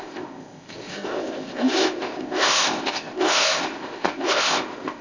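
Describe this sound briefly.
Lamborghini Aventador SVJ's naturally aspirated V12 with a modified exhaust, revved hard over and over in quick blips while standing still, on its stock engine tune.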